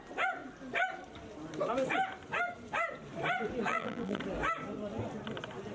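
A dog barking over and over at a steady pace, about two barks a second, stopping about five seconds in.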